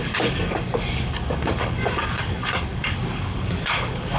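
Irregular sharp clicks and light knocks of hands working the oil filler cap off the valve cover of a Nissan SR20DET engine, over a low steady hum.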